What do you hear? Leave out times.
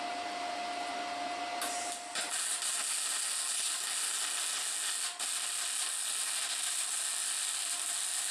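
Arc welding on the steel frame.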